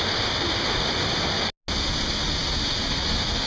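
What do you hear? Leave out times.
Mountain canyon waterfall pouring into a plunge pool: a steady rush of white water.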